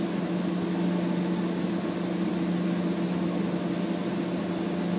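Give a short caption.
Steady drone of a regional airliner's engines and cabin air system heard inside the cabin while it taxis.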